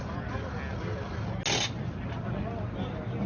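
Background chatter of people talking, over a steady low rumble, with one short, sharp noise burst a little over one and a half seconds in that is the loudest moment.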